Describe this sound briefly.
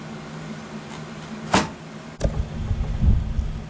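Fillet knife working a flounder fillet off the bones on a plastic cutting board, with a few sharp taps and clicks.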